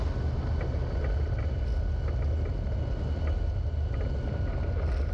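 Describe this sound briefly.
Sopwith Pup replica biplane landing, heard from a camera on its wing: the engine runs under a heavy rumble of wind on the microphone during the low approach.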